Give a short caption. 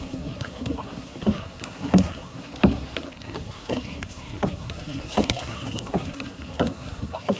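Lake water slapping and splashing against a kayak hull, in irregular sharp splashes, with a softer rushing of water or wind later on.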